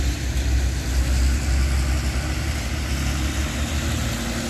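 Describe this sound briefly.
Diesel engines of small crawler bulldozers and a dump truck working, a steady low rumble that rises and falls.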